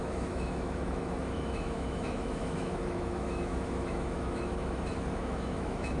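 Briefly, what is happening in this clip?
Heavy construction machinery running at a construction site: a steady mechanical rumble with a constant engine hum, from the cranes and plant working nearby.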